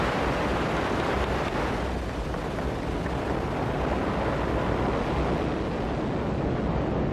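Ariane 5 rocket lifting off: a steady roar from its main engine and solid boosters.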